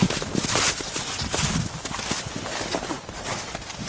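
Footsteps in snow: a run of crunching steps while walking downhill on a snow slope.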